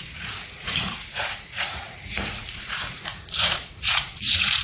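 A fork mixing grated potato, carrot and red pepper with egg and breadcrumbs in a glass bowl: faint, irregular strokes that come faster toward the end.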